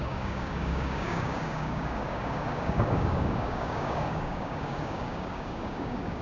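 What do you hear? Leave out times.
Aerial fireworks shells bursting.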